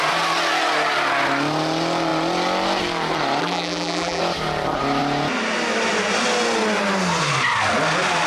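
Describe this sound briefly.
Rally car engine revving hard, its pitch climbing and dropping again and again as the car accelerates, lifts and shifts through the gears.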